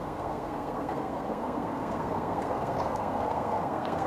Berlin: Vermessungspunkt Maybachufer / Bürknerstraße - Klangvermessung Kreuzkölln ::: 27.10.2012 ::: 03:49